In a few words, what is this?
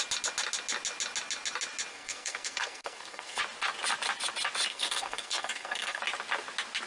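screwdriver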